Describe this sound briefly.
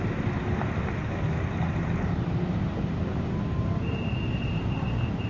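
Diesel engine of a long-distance coach running at low speed as the bus pulls slowly away, a steady low rumble.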